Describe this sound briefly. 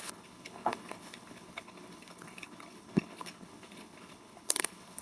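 Scattered small clicks and knocks of handling around a mini espresso machine.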